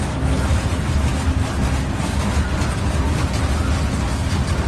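Freight train rolling past at a steady speed: the low rumble of a mid-train CSX diesel locomotive, with the wagons' wheels clacking over rail joints.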